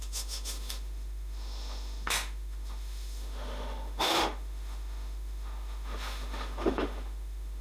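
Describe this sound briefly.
Small steel workpieces and hand tools handled in a milling-machine vise.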